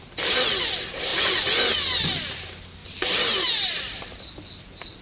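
Three rasping strokes of a hand tool worked against a pipe fitting, each lasting under a second. There is a pause of about a second before the last stroke.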